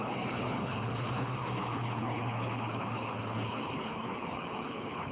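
Street traffic at an intersection: a car drives past close by, its engine a low steady hum that fades out about three and a half seconds in, over a steady rush of traffic noise.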